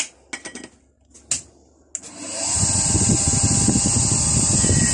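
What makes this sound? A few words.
bench grinder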